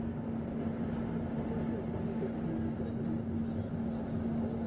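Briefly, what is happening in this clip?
Tram running, heard from inside the passenger car: a steady rumble of the wheels on the rails with a constant low hum underneath.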